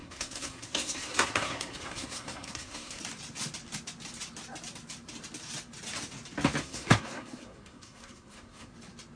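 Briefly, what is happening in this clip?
Chihuahuas scampering about on a plastic tarp: paws scratching and rustling.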